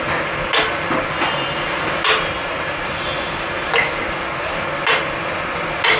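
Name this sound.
cooking pot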